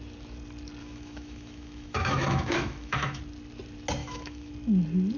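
Metal spatula scraping and clinking against a stainless steel pot as fried fish steaks are pushed into the soup: two noisy scrapes about two seconds in, then a sharp tap about a second later, over a steady low hum.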